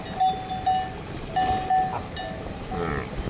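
Metal neck bell on a feeding water buffalo clanking irregularly as the animal moves its head, a dozen or so short rings.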